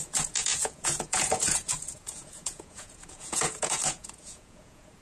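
Oracle cards being shuffled and flicked through by hand: a quick run of crisp card snaps and clicks over the first two seconds, with a couple more just before the four-second mark.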